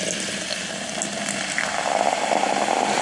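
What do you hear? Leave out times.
Sprite poured from a can into a tall glass, the soda fizzing steadily with scattered small crackles.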